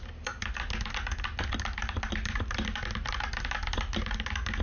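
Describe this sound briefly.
Fast typing on a Rakk Pirah 65% wireless mechanical keyboard with stock, unlubed Rakk Kalaw tactile switches and pre-lubed stabilizers: a dense, continuous run of key clacks.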